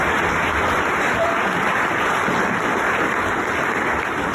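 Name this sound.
applause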